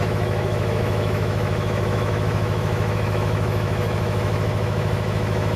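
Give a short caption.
A boat's engine running steadily.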